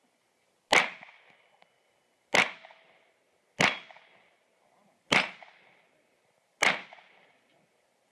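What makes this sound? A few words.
gunshot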